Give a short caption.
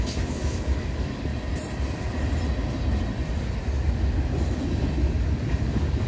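A train's cars rolling past with a steady, heavy low rumble, broken by occasional sharp clicks from the wheels on the rails.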